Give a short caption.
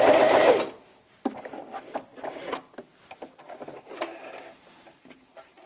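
Bernette 05 Academy heavy-duty mechanical sewing machine stitching steadily through eight layers of folded denim with a jeans needle, going through without trouble.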